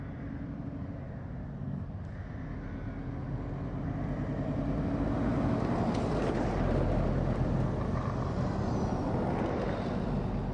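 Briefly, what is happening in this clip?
A convoy of heavy trucks driving past, with several air-horn blasts.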